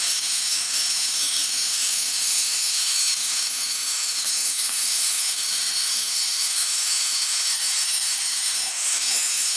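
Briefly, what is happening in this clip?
Electric angle grinder running steadily with an abrasive disc grinding rust off a steel cleaver blade: a loud hissing grind over a steady motor hum.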